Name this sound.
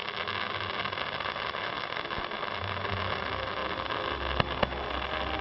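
fireworks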